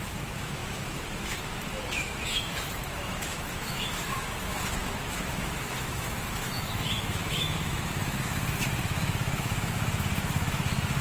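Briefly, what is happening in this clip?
Roadside traffic noise.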